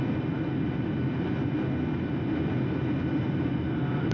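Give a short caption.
Jet airliner cabin noise in cruise flight: a loud, steady rush of engine and airflow noise, with a few faint steady high tones running above it.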